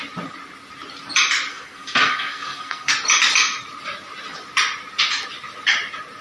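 Irregular clinks and scrapes of handheld tools against plastic basins and small dishes, about a dozen short bursts spaced unevenly, over a faint steady high hum.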